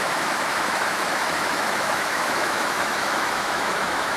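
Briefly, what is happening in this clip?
Steady rushing of running water from a stream or small waterfall, even throughout.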